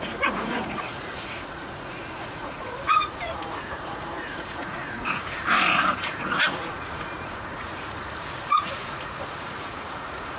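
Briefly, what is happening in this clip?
White Swiss Shepherd puppies playing rough with adult dogs.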